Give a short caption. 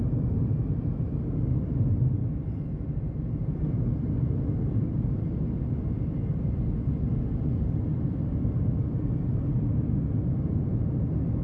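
A Honda Element driving at steady speed, heard from inside the cabin: an even, low rumble of engine and tyre noise on the road.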